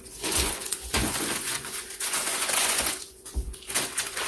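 Large thin printed sheet rustling and crinkling as it is unfolded and smoothed out by hand, in uneven swells of handling noise.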